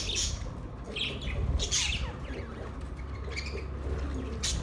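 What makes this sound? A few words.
budgerigar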